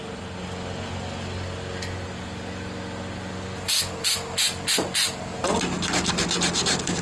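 Hand sanding with a folded sheet of sandpaper on a glued-in wooden trim strip: about three and a half seconds in come five loud scraping strokes, then quick short back-and-forth rubs, several a second.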